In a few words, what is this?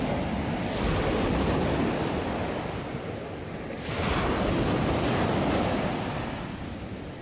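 ocean surf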